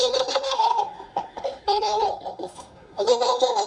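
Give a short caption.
A baby laughing in many short, high-pitched bursts, with water sloshing in the bathtub.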